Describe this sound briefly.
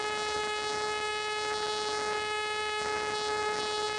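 Onboard audio of a Funjet FPV flying wing in flight: a steady pitched hum with many overtones over an even hiss.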